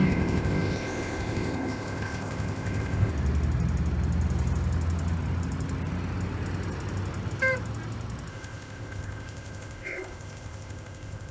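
Road traffic at a busy intersection: vehicle engines running and idling in a steady low rumble. A short pitched beep about seven and a half seconds in, and a fainter one about two seconds later.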